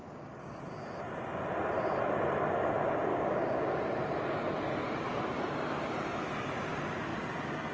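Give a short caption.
Airbus A320-200 jet engines during the landing rollout.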